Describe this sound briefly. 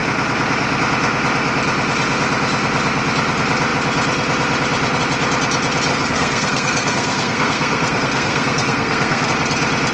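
Roof-bolting rig running steadily as it puts a bolt into the gallery roof, its machinery giving a loud, even noise with a fast rattle throughout.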